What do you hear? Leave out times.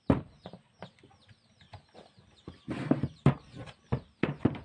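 Irregular clicks and knocks of hands handling a switched-off wood router, its cutter and a wooden gauge piece on a plywood workbench while the bit is being set up, with a few sharper knocks now and then.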